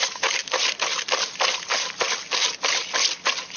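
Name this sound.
food scrubbing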